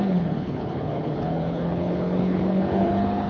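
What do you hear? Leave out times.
A Hyundai Santa Fe Sport's 2.4-litre inline-four engine accelerating hard at full throttle, heard from inside the cabin. Its pitch climbs and holds high.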